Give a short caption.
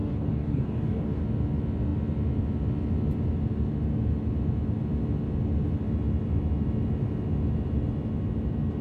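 Cabin noise of an Airbus A319-112 climbing, heard from a window seat by the wing: the steady roar and hum of its CFM56-5B jet engines and the airflow.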